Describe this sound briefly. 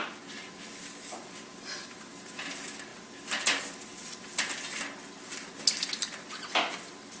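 Black-headed caique wrestling a stuffed toy monkey on a newspaper-lined cage floor: irregular short knocks, scuffs and rustles, about a dozen scattered through.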